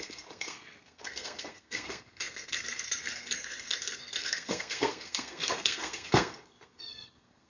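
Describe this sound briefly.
Small birds chirping and twittering, with scattered sharp clicks and soft rustles.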